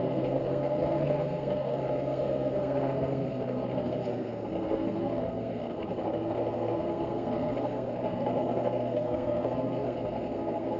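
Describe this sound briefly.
Hand-cranked forge blower whirring steadily with a low hum as it blows air into the coal fire to bring the piece to welding heat.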